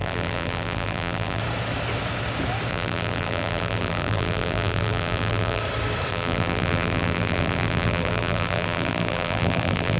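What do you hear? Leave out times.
Diesel engine running steadily with a low hum, slowly growing louder as the railcar closes up on a stopped rail-road excavator.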